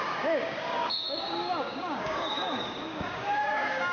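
Wrestling shoes squeaking on the mat: many short squeaks that rise and fall in pitch, over crowd chatter. A brief high steady tone sounds about a third of the way in, and another shorter one soon after.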